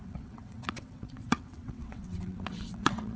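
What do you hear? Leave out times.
Tennis balls struck by rackets and bouncing on a hard court.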